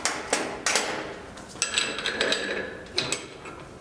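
Metal tools and brake-lathe parts being handled. A few sharp knocks come first, then a ringing metallic clatter about two seconds in, and a couple more knocks after three seconds.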